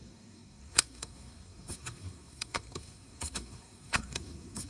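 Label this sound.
air rifle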